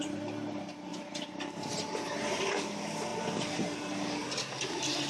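Jeep engine running steadily at low revs as it crawls over sandstone ledges, with several short clicks and scuffs scattered through it.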